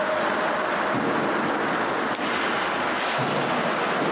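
Ice hockey play heard from behind the rink glass: a steady wash of noise from skates scraping the ice, with two sharp knocks of stick or puck a little under a second apart in the middle.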